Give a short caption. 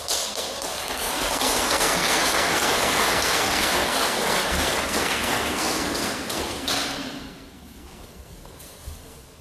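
Audience applauding after a string quartet movement: a brief hush.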